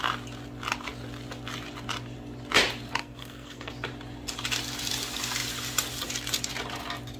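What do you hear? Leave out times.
Hands handling craft materials on a work table: scattered light taps and knocks.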